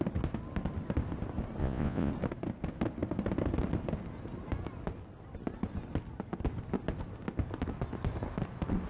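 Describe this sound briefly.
Aerial firework shells bursting in a dense, rapid barrage.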